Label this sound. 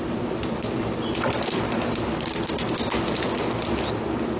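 wood fire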